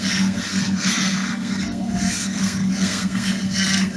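An applicator pad rubbing wood stain onto a wooden cabinet panel in repeated back-and-forth strokes, roughly two a second, each a soft scratchy swish.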